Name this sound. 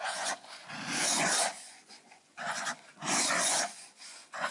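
fountain pen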